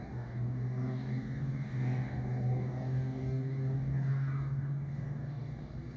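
A motor vehicle's engine running, a steady low hum that grows louder towards the middle and then fades.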